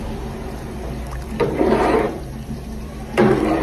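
Water pouring and splashing into a cooking pot in two short bursts, the longer about one and a half seconds in, over a steady low hum.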